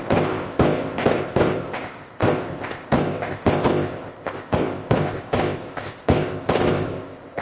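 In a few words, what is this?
fireworks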